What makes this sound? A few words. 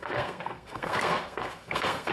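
wrapping paper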